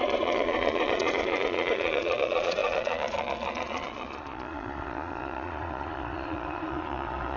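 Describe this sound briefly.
G-gauge model trains running on garden railway track.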